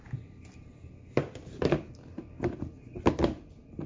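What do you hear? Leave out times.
Clear plastic storage tub handled and its lid fitted and latched shut: a run of irregular sharp plastic clicks and knocks.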